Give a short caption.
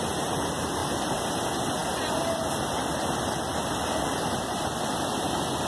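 River water pouring over a stone weir into churning water below, a steady, unbroken rushing.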